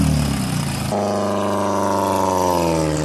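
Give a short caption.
Off-road 4x4's engine revving up and falling back repeatedly under load.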